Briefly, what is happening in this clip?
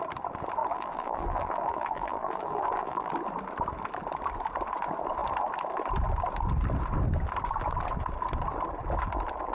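Water gurgling and sloshing in continuous, irregular surges, with uneven low thumps.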